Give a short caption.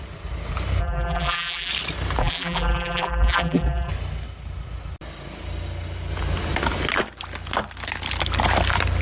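A car tyre rolling over and crushing plastic and rubber toys: several bouts of crackling and snapping plastic.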